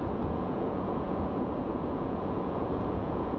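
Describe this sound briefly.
Montreal metro MR-73 rubber-tyred train running through a tunnel, heard from inside the car: a steady, loud rumble.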